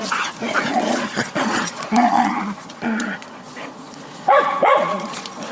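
Dogs at play: quieter scuffling and soft vocal noises in the first half, then two loud barks in quick succession about two-thirds of the way through.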